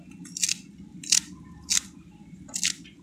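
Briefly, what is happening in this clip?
Knife cutting through a hand-held bunch of fresh coriander.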